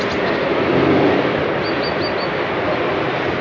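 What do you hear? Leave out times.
Train running past, a steady rushing noise of wheels on rail that slowly fades, with a few faint short high chirps.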